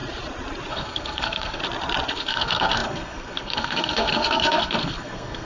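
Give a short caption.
Quick back-and-forth scratching of a colored pencil stick rubbed across paper laid over a ridged plastic texture plate, making a texture rubbing.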